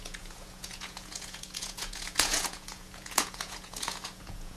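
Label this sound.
card pack wrapper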